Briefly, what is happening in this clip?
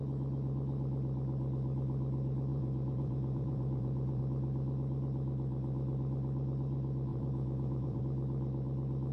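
2016 Dodge Challenger SRT Hellcat's supercharged 6.2-litre Hemi V8 idling steadily through its stock exhaust, on a cold start after the car has sat for a few days.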